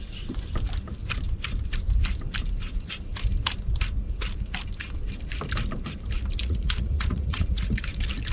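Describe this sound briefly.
Small spinning reel ticking rapidly and irregularly as the micro jig is dropped and worked on an ultralight rod, over a low rumble.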